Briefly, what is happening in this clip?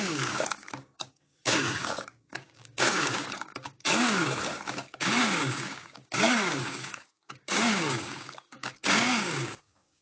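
Electric stick blender run in about ten short pulses.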